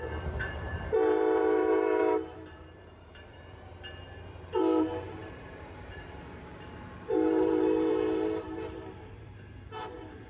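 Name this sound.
train horn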